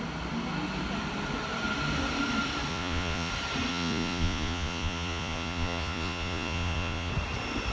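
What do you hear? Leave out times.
Passenger train running on the line: a steady rumble with a faint high whine.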